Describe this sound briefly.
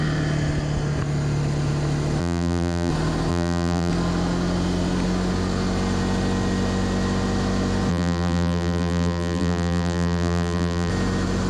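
A Honda ATV's engine running under way, heard from the rider's seat.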